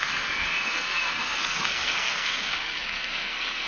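Denver steaks frying in butter in a pan on a gas canister camping stove, a steady sizzling hiss.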